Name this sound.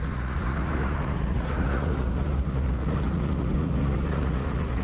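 vehicle engine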